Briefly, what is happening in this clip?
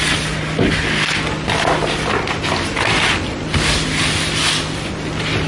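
Paper rustling and crinkling as a pink paper cover is folded and pressed down around a notebook.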